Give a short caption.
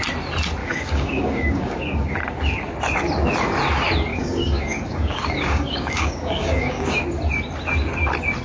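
A person eating rice salad and beef by hand, close up: chewing with sharp, irregular mouth clicks throughout. Birds chirp steadily in the background.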